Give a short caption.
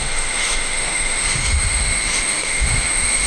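A large knife slicing firm raw green mango into long strips by hand, a run of short sharp cuts and clicks.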